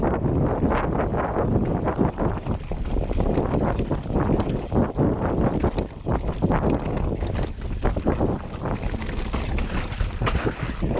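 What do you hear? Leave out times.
Mountain bike ridden fast on a dirt trail: wind buffeting the camera microphone over the rumble of tyres on the ground, with frequent sharp knocks and rattles from the bike bouncing over bumps.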